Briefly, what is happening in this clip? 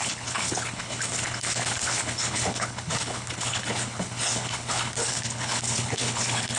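A litter of Labradoodle puppies eating together from a stainless steel pan: a busy, irregular patter of small licks, smacks and clicks as they lap and chew, over a low steady hum.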